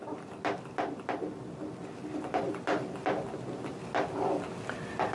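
Marker writing on a whiteboard: about eight short, sharp strokes spread over six seconds as a word is written.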